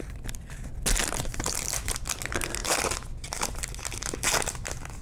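Wrapper of a Court Kings basketball trading-card pack being torn open and crinkled: a run of crackles with a sharp, loud tear about half a second in.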